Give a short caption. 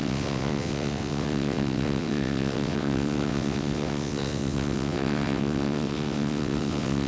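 JR 221 series electric multiple unit, coupled with a 223 series set, running slowly into the station platform: a steady, loud sound of wheels on rails as the cars pass.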